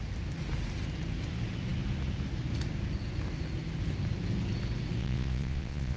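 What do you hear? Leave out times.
Steady rain falling on wet paving and grass, over a continuous low rumble.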